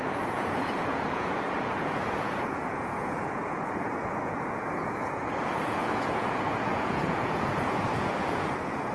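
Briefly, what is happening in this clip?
Steady road traffic noise from cars driving along a city avenue, with no siren sounding.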